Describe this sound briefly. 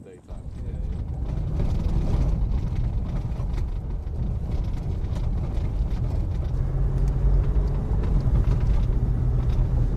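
Vehicle driving on an unsealed red dirt road, heard from inside the cabin: a steady low engine drone and road rumble.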